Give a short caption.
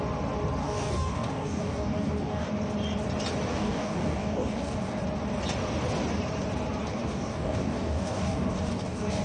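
Inside a moving city bus.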